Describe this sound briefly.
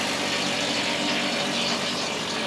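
Hand-held chipping and grinding tools working on a ship's steel hatch coaming, stripping rust and paint, with a loud continuous noise.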